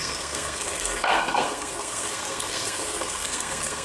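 Spiced chili broth with red beans simmering and sizzling in a wok, a steady bubbling hiss, with a short louder burst of noise about a second and a quarter in.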